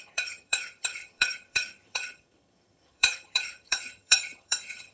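Metal cutlery clinking and scraping on a plate in quick repeated strokes, about three a second, each leaving a short ringing tone from the plate. There are two runs with a brief pause in the middle.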